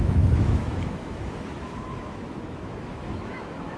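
Wind gusting across the microphone: a heavy low rumble for about the first second that eases into a steadier rush.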